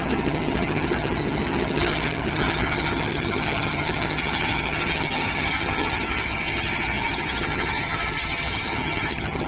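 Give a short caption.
Engine-driven homemade circular saw bench running, its spinning blade ripping a plank of acacia wood. The engine runs steadily under the cut, and the sound changes abruptly several times.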